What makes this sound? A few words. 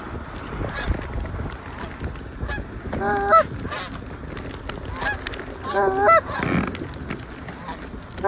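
goose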